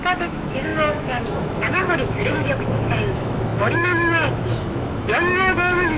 Osaka, Morinomiya subway station entrance - speaker announcement
voice recorded from a small, gritty speaker attached above stair.
南河内郡 (Minamikawachi District), 近畿 (Kinki Region), 日本 (Japan), 30 April 2013, 19:12